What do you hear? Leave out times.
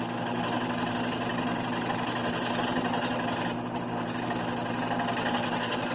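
1981 Delta 12-inch wood lathe running with a steady motor hum, while a hand-held turning tool cuts the spinning spalted maple blank.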